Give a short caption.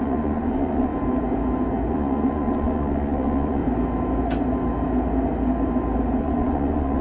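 Airbus A320 jet engines and rushing air heard from inside the cabin in flight: a steady, unchanging drone with a constant hum.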